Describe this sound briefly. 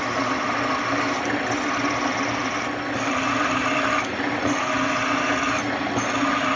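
A few light knocks.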